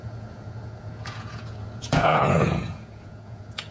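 A man drinking, then a sudden short voiced sound from him about halfway through that falls in pitch, and a small click near the end, over a low steady hum.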